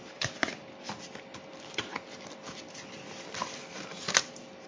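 Cardboard box and paper handled by hand: scattered rustles, taps and flap clicks as the box is opened and the instruction leaflet is pulled out.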